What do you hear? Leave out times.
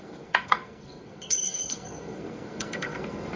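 Hand tools clinking and clicking against metal parts under a car, in irregular sharp taps and short clusters, over a steady background hum.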